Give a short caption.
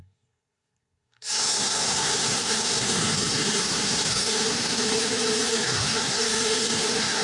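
A couple of spray-bottle squirts.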